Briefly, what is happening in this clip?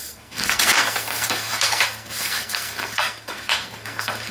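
Intermittent soft rustling and light taps of fabric being handled on a tabletop, over a steady low hum.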